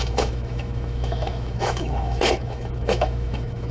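Light handling of a small plastic packet of mount parts: a few short, sharp clicks and crinkles as it is turned over and opened, the loudest about two and a half seconds in, over a faint steady hum.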